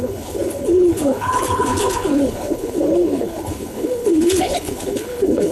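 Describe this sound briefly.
Several domestic pigeons cooing continuously, their low, wavering calls overlapping one another.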